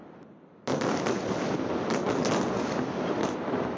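Airstrike explosion: a sudden heavy blast about a second in, followed by several sharp cracks and a long rolling rumble that slowly dies away.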